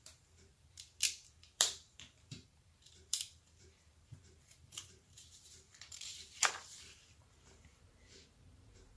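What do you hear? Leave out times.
Small plastic LEGO bricks clicking and tapping against each other as pieces are picked from a loose pile and pressed onto a BrickHeadz figure: a series of separate sharp clicks.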